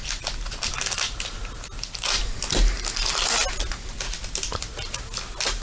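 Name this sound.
card pack wrapper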